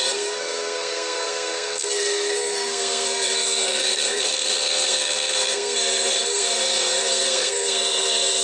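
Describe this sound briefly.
16-inch variable-speed scroll saw running, its fine blade cutting a thin purpleheart wood blank along a paper pattern: a steady motor hum under a rasping cut.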